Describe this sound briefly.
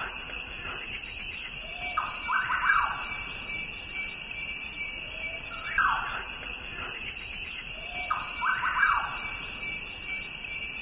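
Outdoor ambience.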